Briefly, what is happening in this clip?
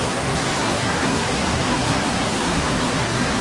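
Steady rush of a fast creek tumbling over rocks in whitewater rapids.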